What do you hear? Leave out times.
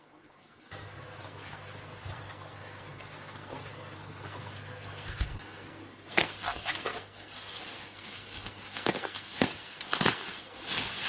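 Bagged fish being unpacked: plastic fish bags crinkling and water sloshing.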